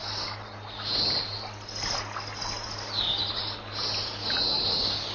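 A series of soft, high chirping calls from a wild creature, about one a second, the strongest near the end, over a steady low hum of the old film soundtrack.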